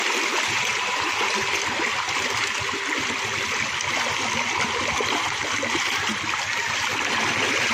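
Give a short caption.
Steady rushing of flowing river water.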